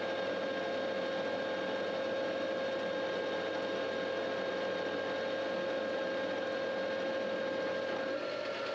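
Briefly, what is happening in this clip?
JFMT metal lathe running, its gearhead giving a steady whine as the chuck turns a long shaft between centres.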